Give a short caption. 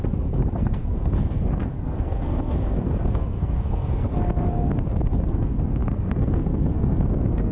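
Darjeeling Mail express train running on the track: a steady loud rumble and rattle with frequent short clicks, and wind buffeting the microphone.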